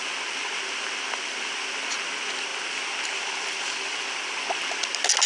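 A hooked largemouth bass splashing and thrashing in a short, loud flurry at the water's edge about five seconds in, as it is reached for to be landed, over a steady background hiss.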